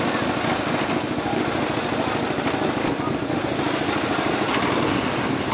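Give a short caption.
Antique Harley-Davidson motorcycle engines idling steadily, with voices of people standing around.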